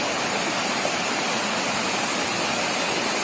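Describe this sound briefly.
Waterfall and rocky brook cascading over boulders: a steady, even rush of falling water.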